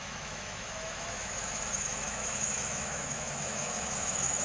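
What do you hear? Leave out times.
Street traffic.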